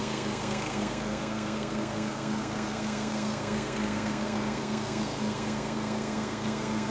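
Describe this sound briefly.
Riding lawn mower's small engine running steadily at an even pitch as the mower drives across the lawn.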